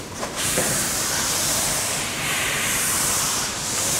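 Several long hissing strokes across a lecture board, each lasting roughly a second or more, as the board is written on or wiped between equations.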